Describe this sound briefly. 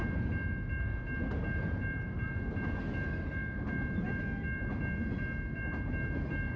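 Double-stack container freight train rolling past at a grade crossing, a heavy rumble with wheel clatter.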